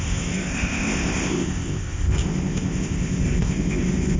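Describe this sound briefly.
Rock-crawler buggy's engine working under load as it climbs boulders, revving up and easing off several times.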